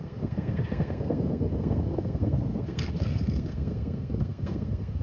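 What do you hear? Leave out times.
Handling noise from a die-cast toy double-decker bus being turned over and moved about on a desk mat: a few light clicks.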